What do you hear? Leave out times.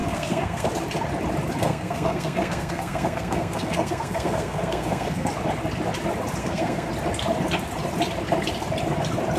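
Heavy rain pouring steadily, with many sharp drop hits ticking through it.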